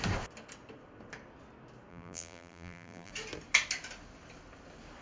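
Mostly quiet room with a few faint, scattered clicks and knocks. The sharpest comes a little under four seconds in.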